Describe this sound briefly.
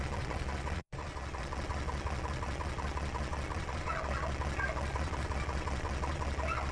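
1992 Torpedo TX55A tractor's diesel engine idling steadily, with an even rhythmic beat.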